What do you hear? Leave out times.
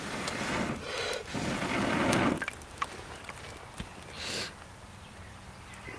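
Frying pan of sliced potatoes and Brussels sprouts sizzling over hot coals, surging in a few noisy bursts as broccoli florets are dropped in.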